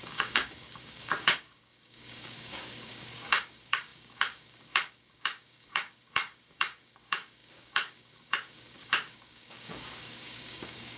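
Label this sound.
knife chopping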